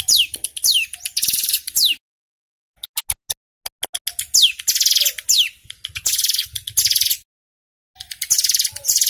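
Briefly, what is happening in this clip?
Ciblek gunung, a prinia, singing loudly.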